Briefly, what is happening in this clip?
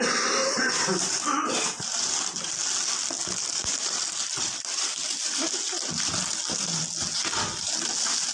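Foil gift wrap and paper crinkling and tearing as a present is unwrapped by hand, a dense crackling rustle.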